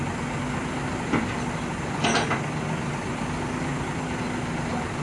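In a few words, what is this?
truck engine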